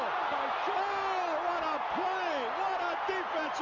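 Basketball arena crowd cheering loudly after a blocked shot, with a commentator's excited shouting over the noise.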